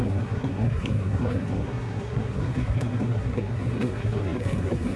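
Car cabin road noise while driving on a wet road: a steady low rumble of tyres and engine.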